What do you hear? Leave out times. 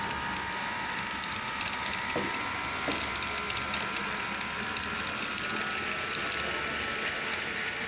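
HO scale model train running on layout track: a steady whine runs throughout.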